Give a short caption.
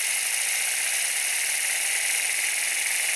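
Compressed-air Tesla turbine spinning a propeller at high speed: a loud, steady, high hissing whine of air rushing through the turbine and the blades.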